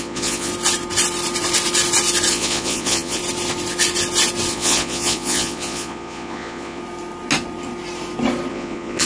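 Rapid, repeated scrubbing strokes on the solder side of the Sanyo amplifier's circuit board, cleaning it after soldering; the scrubbing stops about two-thirds of the way in, followed by two sharp clicks near the end.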